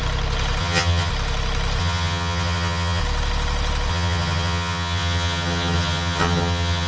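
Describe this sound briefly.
Mini excavator engine running steadily while its hydraulic arm lifts a full water tote.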